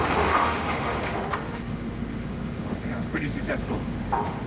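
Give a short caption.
Telehandler diesel engine running while firewood logs clatter out of its tipped bucket into bulk bags hung on a three-bag loading frame.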